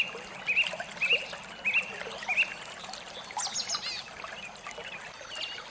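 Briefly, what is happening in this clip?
Small songbirds singing in short, repeated chirping phrases over a steady trickle of running water.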